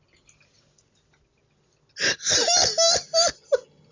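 A man laughing hard in about five short, high-pitched bursts, starting after about two seconds of near silence.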